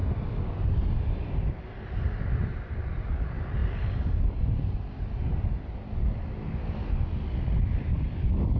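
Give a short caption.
Airbus A320neo airliner at take-off power, its twin jet engines giving a loud, deep, rough rumble as it rolls and climbs away.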